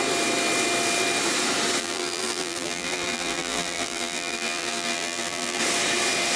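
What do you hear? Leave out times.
Drill press running while it bores a hole into an oak block, with a shop vacuum drawing through a dust hose at the table.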